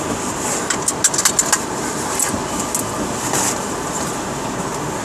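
Steady noise inside a car waiting at a light. About a second in comes a quick, irregular run of half a dozen sharp clicks and taps, and a few more scattered ones follow.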